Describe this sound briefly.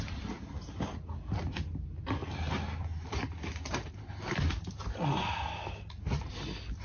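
Scissors slitting the packing tape along the seam of a cardboard box, with scraping and rustling of the cardboard and a few sharp knocks.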